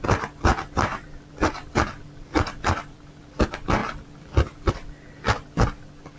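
Felting needle stabbing again and again through wool fibres into a foam felting pad: a run of faint soft taps, about two or three a second, stopping about five and a half seconds in.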